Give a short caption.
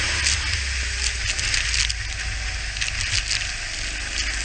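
Onboard sound of a kart at speed on a wet track: wind buffeting the camera microphone with a heavy low rumble over a steady hiss of spray.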